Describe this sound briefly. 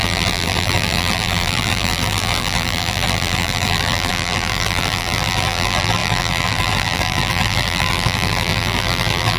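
Band sawmill running steadily, its blade ripping lengthwise through a teak log: a continuous, unchanging machine noise with a high whine over a low hum.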